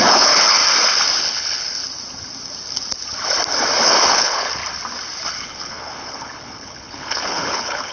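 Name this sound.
waves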